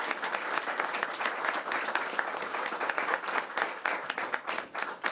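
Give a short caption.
Audience applauding.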